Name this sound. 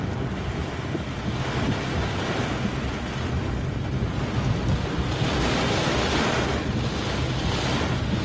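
wind and waves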